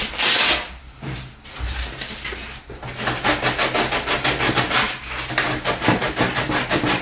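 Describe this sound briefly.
Hand sanding a plastic motorcycle fairing with a sanding sponge and folded sandpaper.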